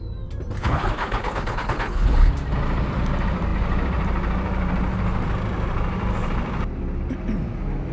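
A DAF XF lorry's straight-six diesel is cranked on the starter about half a second in and catches with a low burst, then runs at a steady idle. Near the end a quieter engine sound follows as the lorry moves off.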